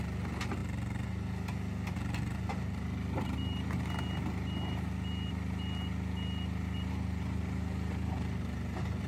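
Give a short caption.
Worky Quad WX15 skid steer loader's small engine running steadily under load, with scattered clanks and knocks from the working machine.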